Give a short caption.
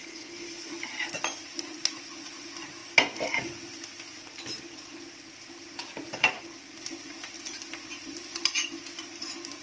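Chopped onions sizzling in oil in a metal kadhai as they are browned lightly, with a perforated steel ladle scraping and clinking against the pan while they are stirred now and then.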